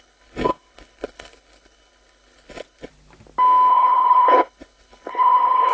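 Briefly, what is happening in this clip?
PNI HP55 CB radio's receiver sounding a steady test tone over hiss.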